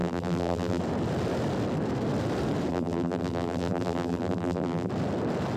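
Steady wind noise on the microphone of a Hero HF motorcycle riding at highway speed, with the bike's engine and road noise mixed in.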